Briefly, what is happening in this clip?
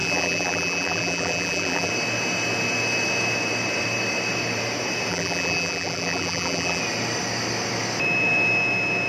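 Blown-film extrusion line running.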